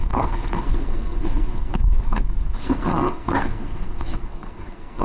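Chihuahua gnawing on a dried calf neck bone chew: irregular clicks and crunches of teeth on bone, with a few louder crunching bursts.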